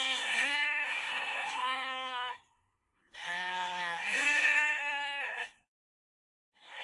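Sheep bleating: three long, loud bleats with short pauses between them, each breaking into two or three wavering pulses.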